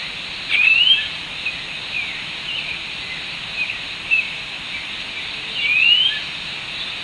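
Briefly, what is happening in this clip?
Forest ambience at a tropical bird feeder: a steady high insect chorus.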